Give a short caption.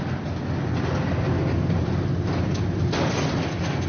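Caterpillar 318C excavator's diesel engine running steadily as its grapple lifts a bundle of irrigation pipe. The pipes knock and clatter against each other several times.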